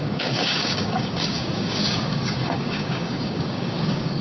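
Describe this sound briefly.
Hands handling a thin plastic candy-kit tray: two light clicks.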